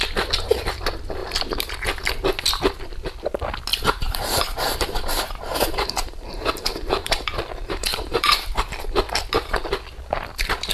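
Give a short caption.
A woman biting and chewing mouthfuls of braised pork belly close to a clip-on microphone: a steady run of small crunching clicks.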